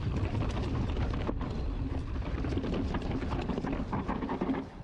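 Mountain bike descending a dry dirt trail: tyres rolling over dirt and roots and the bike rattling with many sharp clicks, under a heavy rumble of wind on the chest-mounted camera's microphone.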